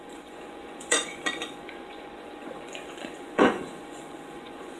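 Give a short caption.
Forks and a knife clinking and scraping on dinner plates while eating: scattered sharp clinks.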